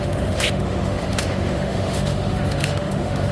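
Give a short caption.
Footsteps in sandals squelching through soft wet mud.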